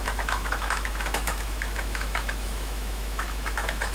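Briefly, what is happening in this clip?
Computer keyboard being typed on: irregular, quick key clicks over a steady low hum.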